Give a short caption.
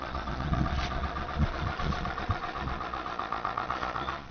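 A motor engine running steadily with an even pulse.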